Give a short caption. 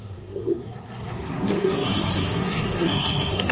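Birds chirping and singing, with soft low calls underneath.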